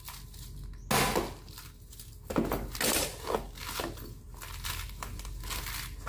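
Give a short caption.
Coconut being husked by hand with a bolo: sharp, irregular chops of the blade into the dry fibrous husk, with the crackle and rip of husk fibres being pried and torn off between strikes.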